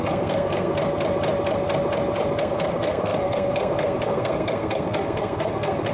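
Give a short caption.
Baby Lock sewing machine running steadily on a straight stitch, the needle mechanism clattering in a rapid, even rhythm over a steady motor hum. It plays quietly and without a break.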